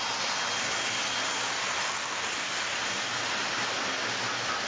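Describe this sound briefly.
Model electric trains running on the layout's track.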